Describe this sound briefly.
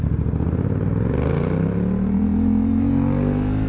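Yamaha XSR700's parallel-twin engine idling.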